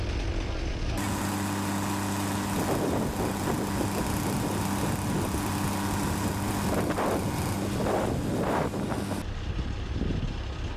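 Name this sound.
chainsaw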